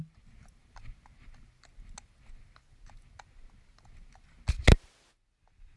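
Shod horse hooves clip-clopping on a tarmac road as the horse walks, in a run of sharp irregular clicks. About four and a half seconds in, a loud brief knock cuts across everything and drops into a moment of silence.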